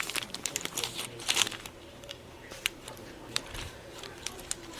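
Clear plastic zip-lock bag crinkling and crackling as it is handled, with a dense run of crackles in the first two seconds, then scattered ones.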